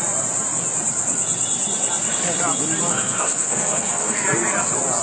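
Steady, high-pitched insect chorus, pulsing rapidly without a break. Faint distant voices come over it, with a louder shout near the end.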